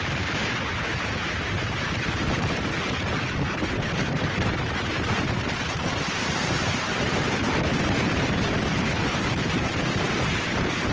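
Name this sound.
wind noise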